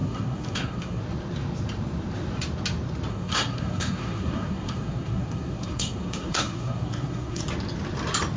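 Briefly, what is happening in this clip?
Irregular sharp plastic clicks and taps as Cat6 network cables are handled and worked into a rack's patch panel, about seven louder clicks scattered among fainter ones, over a steady low hum.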